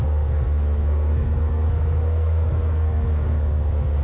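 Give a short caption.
Vehicle engine running steadily under a strong low rumble of road noise while climbing a mountain road.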